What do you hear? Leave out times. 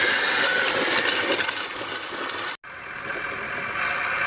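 RC model Schlüter 1250 VL tractor running, its Benedini sound module playing a diesel tractor engine through a small onboard speaker, mixed with the model's drive gearing.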